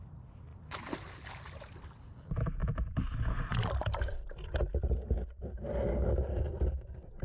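Water noise picked up by a camera held under a pond's surface. About two and a half seconds in it turns to a loud, muffled low rumble with irregular knocks and clicks, as water moves against the camera.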